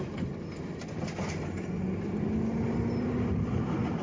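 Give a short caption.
Side-loading garbage truck's diesel engine running and revving as it drives past close by, its pitch rising and falling.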